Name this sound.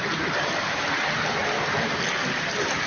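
street ambience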